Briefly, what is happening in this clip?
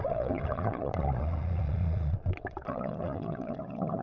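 Scuba diver breathing through a regulator underwater.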